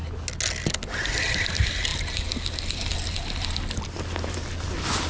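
Scattered clicks and knocks of gear being handled aboard a fishing boat, over a steady low hum.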